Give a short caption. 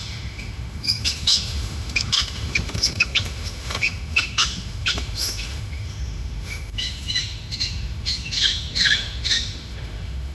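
Forest animal calls.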